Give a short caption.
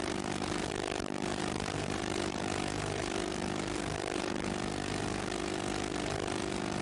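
A loud, steady mechanical drone that holds one unchanging pitch and level throughout, like an engine or generator running at constant speed.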